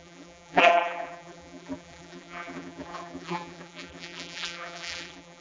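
Pembroke Welsh Corgi puppy barking: one loud, sharp bark about half a second in, followed by a run of softer, shorter barks and yips over the next few seconds.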